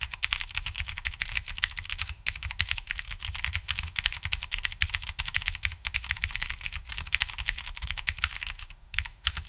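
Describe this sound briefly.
Fast, continuous typing on an HMC C386SX mechanical keyboard with vintage Cherry MX Blue switches, each keystroke a sharp click, under original Cherry doubleshot keycaps. The rapid clatter breaks off for a moment a few times.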